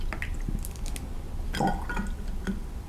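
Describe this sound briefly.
Glassware, ice and metal barware clinking and tapping while a Campari and orange juice cocktail is built and stirred in a glass.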